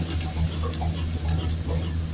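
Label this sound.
diesel engine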